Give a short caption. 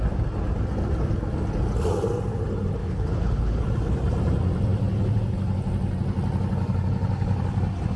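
Engines and exhausts of classic muscle cars and hot rods driving slowly past one after another, a steady low engine note with brief swells as individual cars go by.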